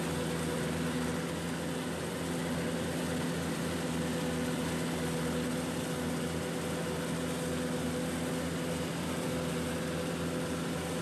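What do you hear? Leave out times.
Yanmar combine harvester running steadily while cutting rice: a constant engine hum at an even pitch, with a mechanical rush from the working machine.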